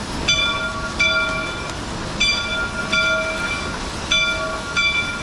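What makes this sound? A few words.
steam locomotive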